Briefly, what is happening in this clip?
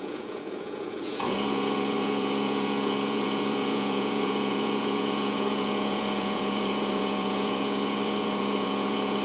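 TBC demonstrator test rig running.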